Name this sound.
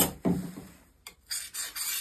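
honing paddle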